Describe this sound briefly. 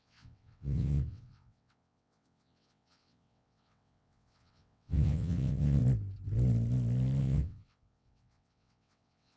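Hummingbirds' wings humming as they hover close to the feeder: a low hum with a thin high buzz on top. It comes in separate passes.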